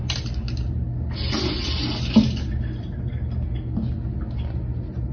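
Bathroom sink tap run briefly, water rushing for about a second and a half before it is shut off, while a toothbrush is readied. A sharp click near the end of the flow is the loudest moment, with small handling clicks around it.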